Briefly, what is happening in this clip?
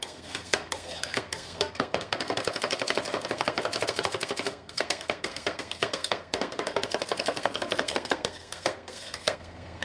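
Metal spatulas on a steel rolled-ice-cream cold plate.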